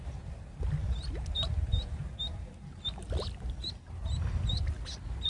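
A duckling peeping over and over in short, high chirps, about two a second, while low splashing comes and goes as the duckling bait is jigged in the water.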